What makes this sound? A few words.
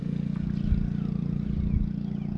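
engine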